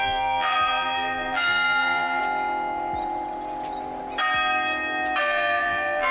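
Bells struck one note at a time, five strokes at different pitches about a second apart with a pause of nearly three seconds in the middle, each note ringing on under the next.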